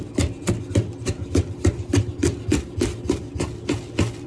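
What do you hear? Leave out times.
Knife chopping jalapeño on a cutting board.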